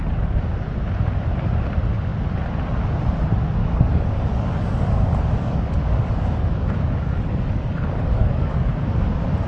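Wind buffeting the camera microphone: a steady, gusting low rumble with a weaker hiss above it.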